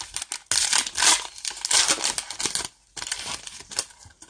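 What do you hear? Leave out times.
Foil wrapper of a Panini Mosaic basketball card pack being torn open and crinkled by hand.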